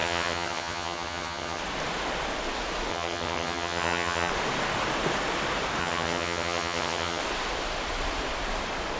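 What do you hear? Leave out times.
Ocean surf.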